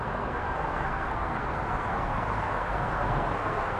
Husův kámen, Jižní spojka, Praha, Czechia - Friday Afternoon traffic on the Prague Ring Bypass
From the high vantage point of Husův Kamen (near Slatiny), I record the oceanic roar of the late Friday afternoon traffic on the main urban ring bypass (městský okruh) of Prague.